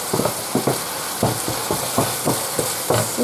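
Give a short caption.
Minced beef frying in a pan with a steady sizzle, over which frequent sharp knocks and clicks keep coming throughout.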